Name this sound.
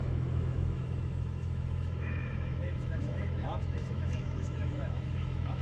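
vehicle engine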